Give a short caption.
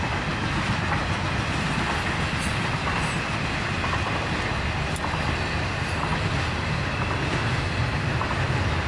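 Double-stack intermodal freight train's loaded well cars rolling past: a steady noise of steel wheels on rails.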